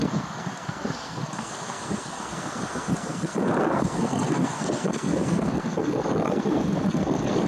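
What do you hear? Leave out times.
Gusty wind buffeting the microphone, a rough rumble with no clear tone that comes and goes in gusts.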